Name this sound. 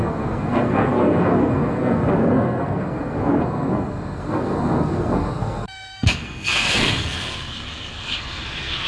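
missile launch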